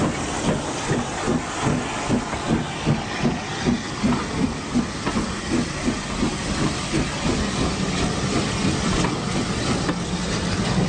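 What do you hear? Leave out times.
Steam locomotive 'Sir Robert Peel' pulling away with its train.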